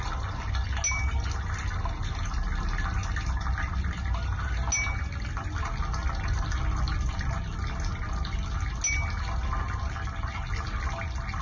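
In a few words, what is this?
water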